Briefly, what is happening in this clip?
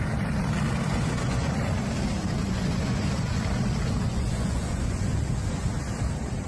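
Burning oil storage tank and the fire hose's water jet spraying it: a loud, steady rushing noise.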